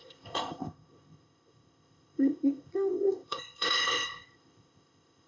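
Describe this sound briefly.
Metal kitchen utensils clinking against dishes.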